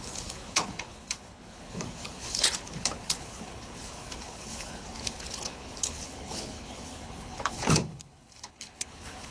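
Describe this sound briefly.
Chevrolet Silverado pickup's engine idling steadily, with clicks and knocks from handling.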